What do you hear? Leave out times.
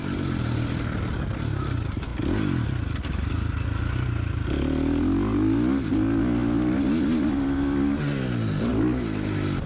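Motocross dirt bike engine revving up and falling back over and over as the rider accelerates, shifts and brakes around the track, heard close from the rider's chest.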